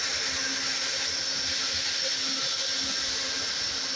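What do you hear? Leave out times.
Amtrak GE P42DC Genesis diesel locomotives standing at the platform with their engines idling: a steady whirring hum with a thin high whine.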